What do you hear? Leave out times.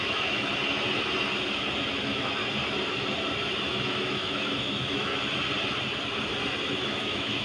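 Steady mechanical running noise from a bascule lifting bridge's drive machinery as its leaves are raised.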